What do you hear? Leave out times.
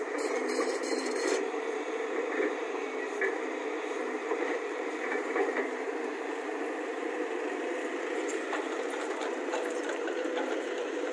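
JCB JS140 tracked excavator's diesel engine running steadily as the machine digs into soil.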